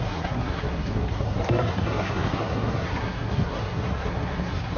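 Wind buffeting the microphone over the wash and splash of water along an outrigger canoe's hull as the crew paddles.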